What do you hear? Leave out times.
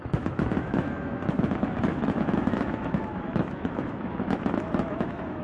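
Large fireworks display going off.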